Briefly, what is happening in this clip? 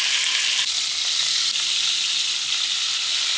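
Chunks of beef chuck sizzling as they sear in hot vegetable oil in an enamelled Dutch oven.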